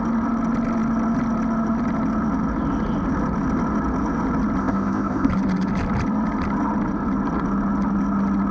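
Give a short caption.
Mountain bike riding fast downhill, with wind rushing over the action camera's microphone and the tyres rolling.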